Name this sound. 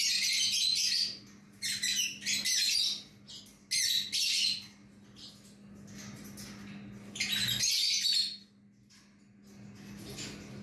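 lovebird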